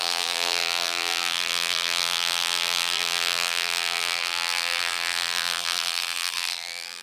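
DeWalt DCF899 high-torque 1/2-inch cordless impact wrench hammering a 10-inch lag bolt into a wooden beam, the rapid impacts running on under load. There is a short break just at the start, then steady hammering until near the end, when it fades and stops.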